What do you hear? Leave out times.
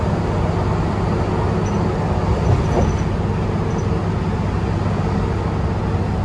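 Cabin noise inside a 2020 New Flyer Xcelsior XDE60 articulated diesel-electric hybrid bus under way at highway speed: a steady drivetrain hum over road noise.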